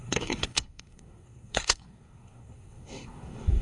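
Glock 19 pistol being handled: a quick run of light metallic clicks, then a sharp double click about one and a half seconds in, and a dull thump near the end.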